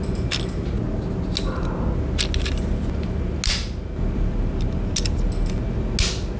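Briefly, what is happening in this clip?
LEGO Technic bricks, pins and plastic gears clicked and snapped together by hand, in scattered sharp clicks.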